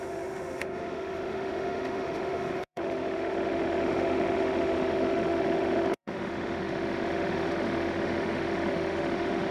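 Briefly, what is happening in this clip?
Steady subway-station background noise.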